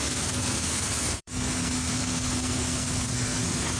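Steady, loud noise of rice mill machinery running. It drops out briefly about one and a half seconds in, then resumes with a steady low hum under it.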